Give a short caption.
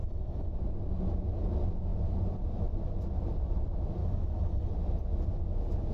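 Scania coach cruising on a highway, heard from inside the cabin: a steady low engine and tyre rumble.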